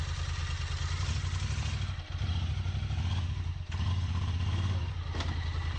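Side-by-side UTV engine running at low speed, a steady pulsing drone that dips briefly twice, about two and three and a half seconds in. A couple of short knocks come near the end.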